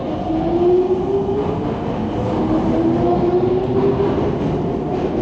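Nankai 2000 series electric train accelerating away: its GTO-thyristor VVVF inverter motor drive whines and rises in pitch in several successive climbs, over wheels running on the rails.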